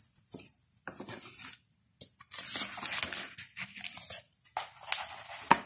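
Hardcover picture book being opened and its pages turned: irregular paper rustling and handling noises, with a sharp tap near the end.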